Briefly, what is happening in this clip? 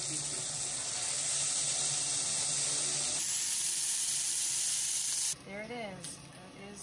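Liver frying in a pan, sizzling steadily.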